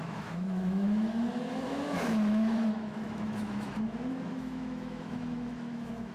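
Jaguar F-Type R-Dynamic's supercharged V6 accelerating hard through a tunnel. The exhaust note rises, then drops at an upshift about two seconds in with a short crack, and holds steady under load.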